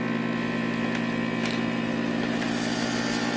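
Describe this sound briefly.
Professional-grade high-capacity vacuum sealer's pump running with a steady, even hum, drawing the air out of a large bag of smoked chicken before the seal is made.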